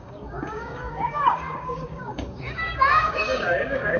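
Young footballers shouting and calling out on the pitch, with high calls about a second in and again near the end, and a single sharp knock a little past the middle.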